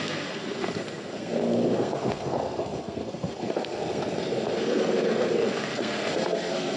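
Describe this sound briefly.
Rain falling in large drops: a steady rushing hiss with scattered sharp taps of drops landing close by.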